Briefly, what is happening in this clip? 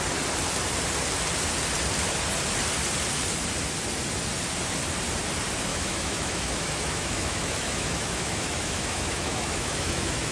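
Steady rush of sulphur spring water tumbling down a stone water slide and pouring from spouts into the pools.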